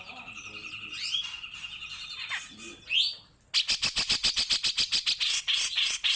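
Grey-cheeked bulbul (cucak jenggot) singing: a long trilled whistle with a few rising notes for about three seconds. After a brief pause it gives a fast, even rattle of sharp knocking notes, about seven a second, for some three and a half seconds.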